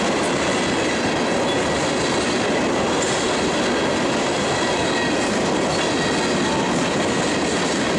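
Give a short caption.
Freight train of steel tank cars rolling past: a steady loud rush of wheels on rail.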